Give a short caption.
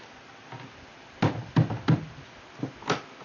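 Knocks and clicks of a screwdriver and screws against a speaker cabinet and its horn as the horn is screwed into the baffle: a few faint clicks.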